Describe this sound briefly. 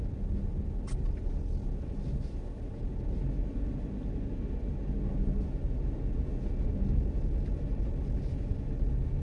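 Haval Jolion car driving: a steady low rumble of engine and road noise.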